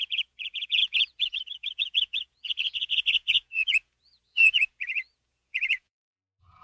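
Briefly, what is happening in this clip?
A bird chirping.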